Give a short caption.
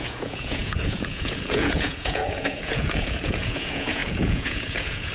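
Wind buffeting the microphone of a camera riding on a Santa Cruz Bronson mountain bike as it descends a dirt trail, with the tyres and bike clattering in many short knocks over the rough ground.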